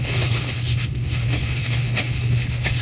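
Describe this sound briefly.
Paper napkin rustling and crinkling in short, irregular strokes as hands are wiped clean, over a steady low electrical hum.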